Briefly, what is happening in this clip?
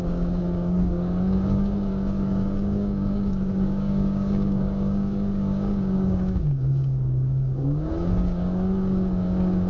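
Car engine heard from inside the cabin while driven hard, running at high revs for long stretches, with its pitch dropping and climbing back several times as it lifts and shifts.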